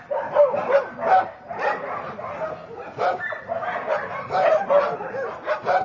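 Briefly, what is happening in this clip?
Dogs barking and yipping, many short barks in quick succession.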